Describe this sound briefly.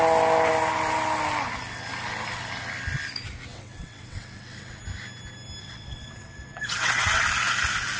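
Titan 12T brushed RC motor whining as it spins on its ESC, its pitch rising and falling as the throttle is worked.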